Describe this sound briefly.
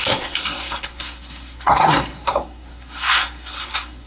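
Handling noise from a camera being picked up and repositioned.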